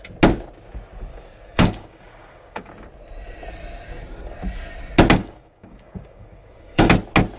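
Rifle shots in 6.5 Grendel and 5.56, fired from inside a wooden hunting blind at feral hogs. Single shots come a second or more apart, then a fast string of five about seven seconds in.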